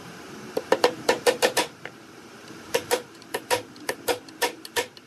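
Hammer tapping a steel punch to drive the fasteners of a metal hinge into a wooden cabinet door: sharp metal-on-metal taps with a short ring. Two taps at the start, a quick run of taps after about a second and a half, then a steady run of about ten taps from about halfway through.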